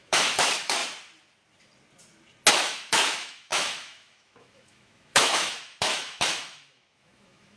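.22LR semi-automatic target pistols firing: sharp cracks in three clusters of three, each cluster under a second long and about two and a half seconds apart, each crack ringing briefly under the range roof.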